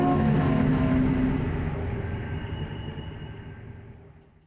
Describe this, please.
Sound effects > Objects / House appliances
shot-metalscrape-02
Scraping and bowing metal sheets
scrape, metal, eerie, banging